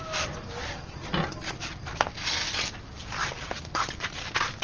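A large metal cooking pot is settled onto a wood-fired stove, giving scattered clicks and knocks, with a short hiss about two and a half seconds in.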